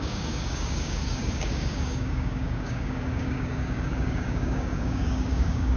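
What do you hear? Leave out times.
Road traffic on a town street: a steady low engine rumble and hum from passing vehicles.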